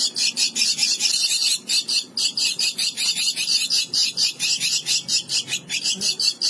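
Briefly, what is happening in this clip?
Javan myna nestling begging with its beak gaping: a fast, continuous run of harsh, high chirping calls, broken only by a few short pauses.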